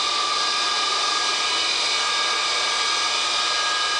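Boeing KC-135A's Pratt & Whitney J57 turbojet engines running steadily on the ground, heard from inside the cockpit: an even rushing noise with several steady high whining tones.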